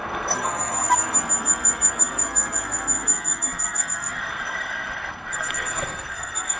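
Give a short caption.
Wind and road noise while riding a loaded touring bicycle on a road.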